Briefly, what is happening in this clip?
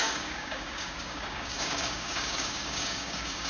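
EP EPT20-15ET lithium-battery electric pallet truck rolling over steel plate as it leaves a container.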